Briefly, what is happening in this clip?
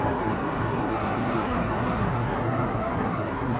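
Steady hum of road traffic heard in a highway underpass, an even wash of noise with no distinct events.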